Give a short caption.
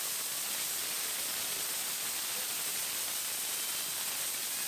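Compressed air at about 7 bar blasting from a nozzle into a hand-held ball bearing, spinning it at very high speed: a loud, steady jet-like hiss with faint whistling tones that slowly rise in pitch.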